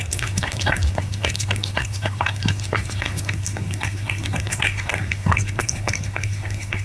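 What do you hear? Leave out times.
Maine Coon cat eating up close.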